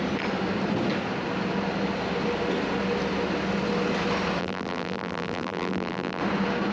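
Rail vehicle running with a steady rumble and hum, with a short knock about a second in.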